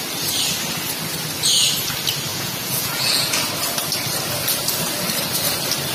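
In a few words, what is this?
puppy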